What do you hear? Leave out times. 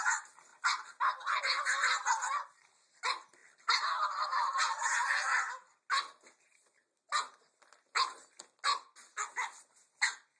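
Pugs yelling at each other.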